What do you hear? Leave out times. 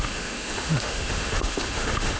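Ride noise of a mountain bike on a dirt trail.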